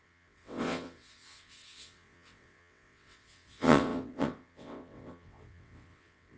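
LEGO pieces being handled in short bursts of plastic clattering and rustling: one about half a second in and a louder one about three and a half seconds in, with a few light clicks between.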